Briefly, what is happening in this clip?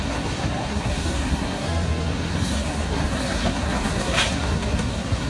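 Freight train cars, tank cars and covered hoppers, rolling past close by with a continuous rumble, clickety-clack of wheels and a faint high wheel squeal.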